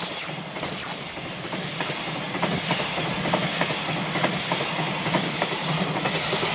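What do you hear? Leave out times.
A long freight train of container wagons passing at speed, close by, with a continuous rumble of wheels on rails.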